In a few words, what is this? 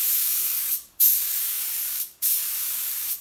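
spray gun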